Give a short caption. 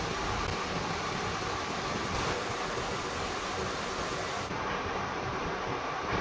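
Gear-cutting machine running, its rotating cutter cutting spur-gear teeth into a high-strength steel shaft under a drip of cutting oil: a steady mechanical noise whose tone shifts slightly a couple of times.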